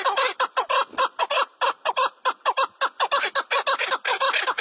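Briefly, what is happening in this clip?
Chukar partridge giving its rally call.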